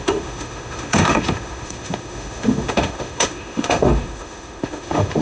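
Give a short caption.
Footsteps and knocks as someone climbs the entry steps into a motorhome: a few scattered thuds and sharp clicks.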